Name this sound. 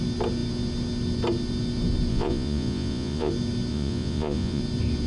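clock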